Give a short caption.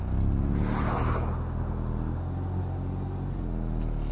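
Mazda MX-5's four-cylinder engine through its stock exhaust, driving uphill.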